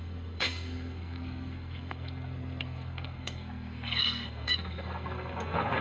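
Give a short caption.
Steel reinforcement bars clinking and knocking as they are handled and set in place.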